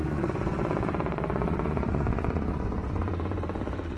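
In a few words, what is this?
car engine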